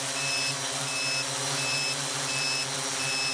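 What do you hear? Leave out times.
Electric motors and propellers of a radio-controlled aircraft carrying the camera, running with a steady buzz.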